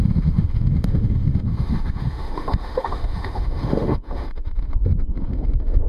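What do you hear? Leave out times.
River water rushing against a camera held in the current, a steady low rumble.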